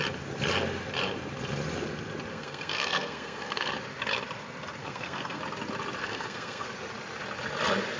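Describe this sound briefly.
Classic Nissan car engines running, with repeated short revs and throttle blips rising above the idle.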